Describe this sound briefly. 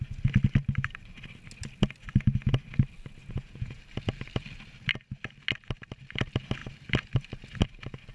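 Mountain bike ridden fast over rough ground at night, heard close up from the bike: dense, irregular rattling and knocking of the frame and fittings over bumps, over a steady rumble of tyres and wind.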